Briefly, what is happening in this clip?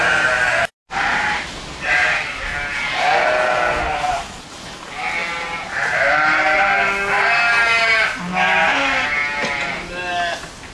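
A flock of sheep bleating, many calls overlapping one another.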